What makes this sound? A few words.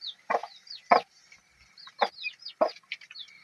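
chicken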